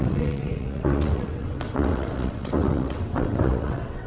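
Sparring thuds and slaps from two fighters grappling: body contact, strikes and a takedown onto the mat, with four sharp impacts spread roughly a second apart.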